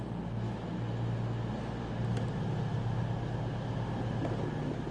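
CrossCountry Voyager diesel multiple unit's underfloor diesel engines running beside the platform, a loud, steady low drone.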